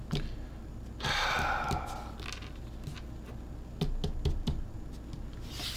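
Light fingertip taps and knocks on a cutting mat, a handful of separate clicks including a quick cluster about four to four and a half seconds in, with two short rustling bursts, one about one and a half seconds in and one near the end.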